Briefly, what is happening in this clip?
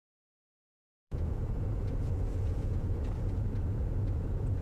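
Silence.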